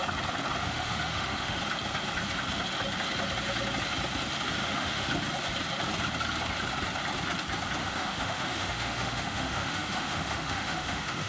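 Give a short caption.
Truck-mounted Biber 92 wood chipper running steadily under load: a constant engine drone and the even roar of the cutter chipping logs as the crane feeds them through.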